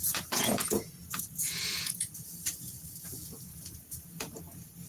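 A person smoking a cigarette close to the microphone. Rustles and sharp clicks of hand movement come in the first second, then a soft breathy hiss of smoke about two seconds in, and after that only faint scattered ticks.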